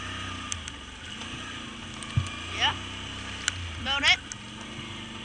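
Can-Am Outlander ATV engine running steadily under way, with a sharp knock about two and a half seconds in and a lighter one shortly after the start.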